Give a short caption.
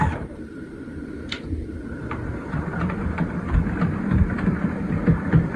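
HO-scale EMD GP30 model diesel locomotive running on layout track: the faint hum of its small electric motor and gears, with irregular light clicks as the wheels pass rail joints and turnouts.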